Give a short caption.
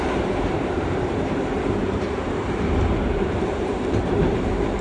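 R68 subway car running along the track, heard from inside the car: steady wheel and rail noise with some clickety-clack.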